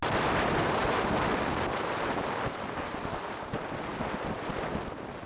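Loud wind rushing over the microphone at an open side window of a moving vehicle. It starts suddenly about a third of a second in and eases off slowly over the next few seconds.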